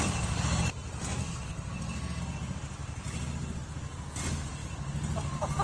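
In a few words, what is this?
lawn mower engine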